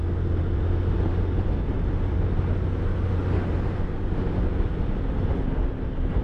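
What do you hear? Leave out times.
Wind rushing over the microphone of a moving motorcycle, with the Honda CG 160 Titan's single-cylinder four-stroke engine running steadily underneath.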